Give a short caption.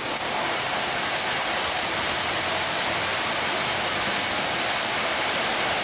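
Christ Genius Vitesse rollover car wash in its brush wash: rotating brushes washing a car with water spraying, a loud steady rushing noise with machine hum.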